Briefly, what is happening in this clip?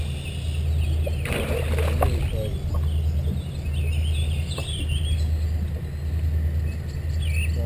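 Birds calling and chirping in the trees around the water.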